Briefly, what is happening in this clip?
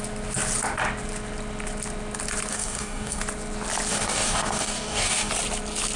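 Mailed package being opened by hand: its wrapping crinkling and rustling in spells.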